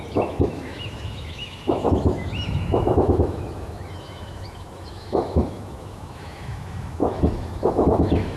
The Purbeck peninsula in Dorset has a lot of Military firing ranges and army practice areas. I visit regularly and always find it disturbing and very incongruous when the roads are closed and live round firing is juxtaposed with the beauty and peace of one of the most beautiful parts of England.
Mix Pre 6 Mk11, Sennheiser 416 and homemade cardioid pair.
South West England, England, United Kingdom, 15 March 2022, 15:22